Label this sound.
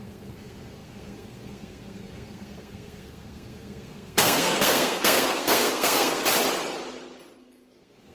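pistol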